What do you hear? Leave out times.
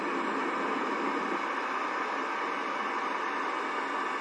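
Loud, steady static hiss from a JVC 21-inch CRT television's speaker, cutting in suddenly: the set is on with no station tuned, giving snow noise.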